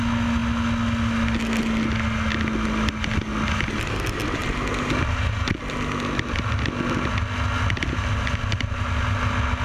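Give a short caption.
Motorcycle engine running at road speed under a heavy rush of wind over a bike-mounted camera.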